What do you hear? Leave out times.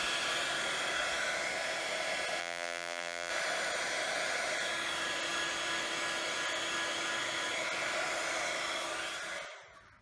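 Handheld craft heat gun blowing steadily as it melts embossing powder on stamped cardstock.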